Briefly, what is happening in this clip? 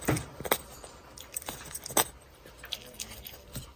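Opossum chewing and crunching snails in their shells, with sharp clicks and knocks now and then.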